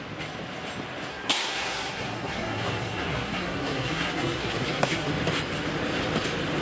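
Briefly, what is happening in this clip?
Diesel shunting locomotive passing close with its engine running. A train of loaded hopper wagons follows, rolling by with wheels clicking steadily over the rail joints.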